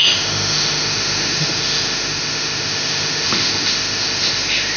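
Steady low hum of the room, broken by one short high chirp at the very start and a few faint short chirps near the end from a pet parrot.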